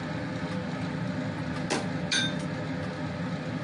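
Two sharp clinks about half a second apart, the second louder and ringing briefly, like a utensil or dish knocking against the plate, over a steady low kitchen hum.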